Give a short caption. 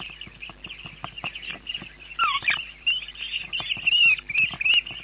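Budgerigar chicks begging while being fed by a parent.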